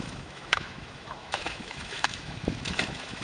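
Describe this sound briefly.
Loose shoreline stones clacking against each other a handful of times, sharp separate clicks, as rocks are picked up and stepped on across a cobbled lakeshore.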